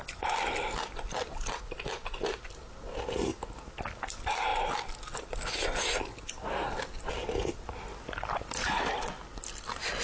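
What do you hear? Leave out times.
Close-miked eating of luosifen rice noodle soup.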